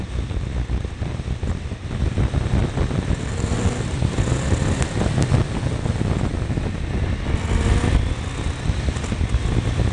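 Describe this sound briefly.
Triumph Tiger 955i's three-cylinder engine running under way, mixed with heavy wind rumble on the mirror-mounted camera.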